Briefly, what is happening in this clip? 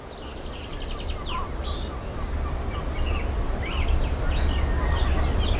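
Several birds singing and chirping, with quick high trills and pulsed phrases over a low steady rumble.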